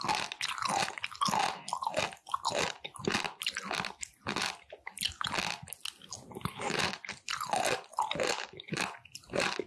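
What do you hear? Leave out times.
Close-miked chewing of raw Styela plicata (warty sea squirt).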